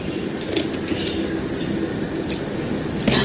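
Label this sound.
dishes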